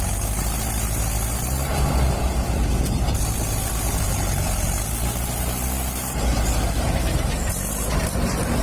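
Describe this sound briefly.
Diesel engines running with a low, steady drone: a backhoe loader digging, and a Mahindra 585 DI tractor pulling away with a fully loaded trolley.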